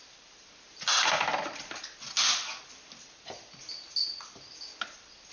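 Kitchen knife cutting strawberries on a plastic cutting board: a few light knocks and clicks, with two louder hissing sounds about one and two seconds in.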